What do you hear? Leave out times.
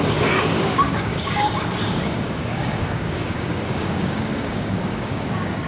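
Busy city road traffic: engines and tyres of passing jeepneys, tricycles and other vehicles, with faint voices in the background.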